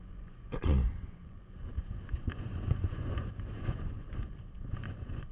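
Wind rumbling on the microphone over a rod and reel working a lure on the water, with a quick whoosh falling in pitch about half a second in, then scattered light clicks.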